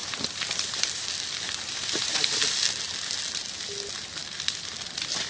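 Forest fire burning through brush and trees: dense crackling over a steady hiss, louder for a moment about one and a half to two and a half seconds in.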